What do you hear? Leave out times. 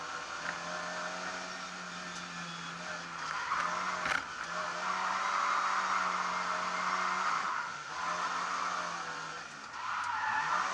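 Lada 2101 rally car heard from inside the cabin, its engine revving up and falling back again and again through gear changes, with tyres squealing through the corners.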